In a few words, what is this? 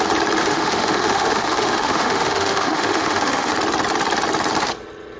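money counter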